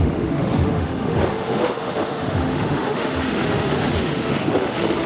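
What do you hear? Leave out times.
Outboard-powered speedboats running fast over open water, a steady engine drone mixed with the rush of spray, with wind buffeting the microphone.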